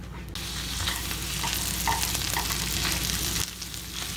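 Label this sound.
frying food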